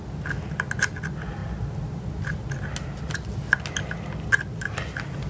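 Multimeter probe tips scratching and clicking against the metal terminals and chassis of a transformer: scattered small ticks, two sharper clicks in the second half, over a steady low hum.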